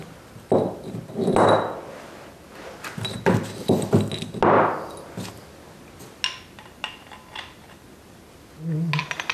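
Steel rocker arms from a Chevy 216 cylinder head clinking and clacking as they are handled, slid together and set down on the workbench for reassembly on the rocker shaft. Sharp metallic clinks come one after another with a little ringing, the loudest in the first five seconds and a few more near the end.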